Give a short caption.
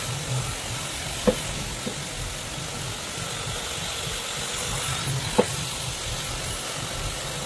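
Dyson hair dryer with its comb attachment blowing steadily on a high setting while hair is dried, an even rushing hiss with a faint high whine.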